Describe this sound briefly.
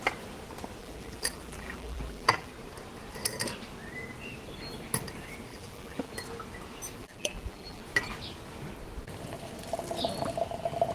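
Water poured into a porcelain teapot to brew the tea.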